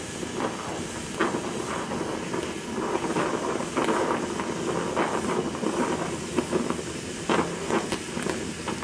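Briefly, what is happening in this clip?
Oxyacetylene welding torch flame hissing steadily, with frequent sharp crackles and pops while sparks fly from the weld puddle.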